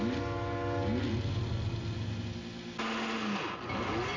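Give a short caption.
Train horns sounding in a run of long held chords, some sliding down in pitch as they fade, over a steady low hum.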